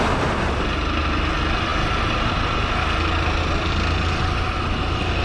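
Motorcycle engine running steadily as it is ridden along a city street, with an even rush of wind and road noise over it.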